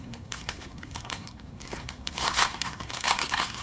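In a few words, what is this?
card pack wrapper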